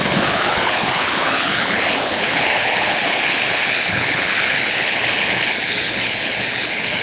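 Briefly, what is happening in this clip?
Oxyacetylene torch flame hissing steadily and loudly.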